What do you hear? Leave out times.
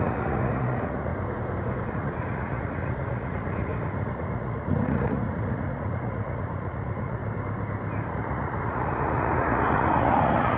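Car engines revving as cars pull away one after another, each rising in pitch through the gears.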